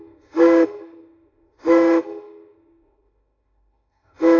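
Steam locomotive chime whistle blown in three short toots, each a steady chord of several notes lasting about half a second, the last one near the end.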